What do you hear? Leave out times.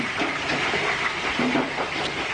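Shallots and garlic frying in hot oil in a large aluminium wok over a gas burner: a steady sizzle, with a few knocks and clatters as more chopped shallots are tipped in from a plastic basin.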